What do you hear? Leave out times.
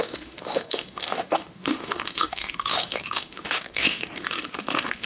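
Close-miked chewing and biting of raw seafood.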